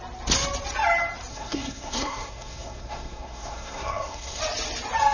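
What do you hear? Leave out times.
Short, repeated animal calls throughout.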